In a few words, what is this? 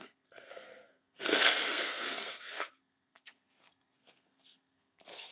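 sneeze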